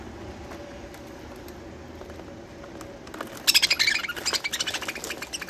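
Budgerigars give a short burst of harsh, rapid squawking chatter about three and a half seconds in. It is loudest at the start and trails off over about two seconds, over a steady low hum.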